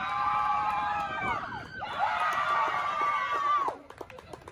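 Several young women's high voices cheering and yelling together in long, sustained calls, in two stretches that fade out about four seconds in.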